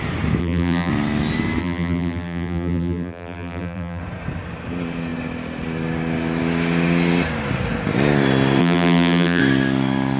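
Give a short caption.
Hercules W2000's air-cooled 294 cc single-rotor Wankel engine running on the road, its note climbing with the revs and dropping back several times, with steady stretches in between.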